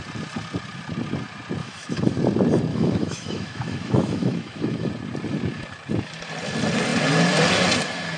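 Land Rover engine pulling the vehicle over rough, uneven off-road ground, its note lumpy and irregular, then rising louder with revving about seven seconds in.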